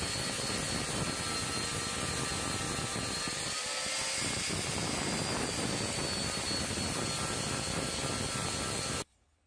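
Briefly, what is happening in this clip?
Angle grinder with an abrasive disc grinding a corroded steel billhook blade: a steady high motor whine over a loud grinding rasp.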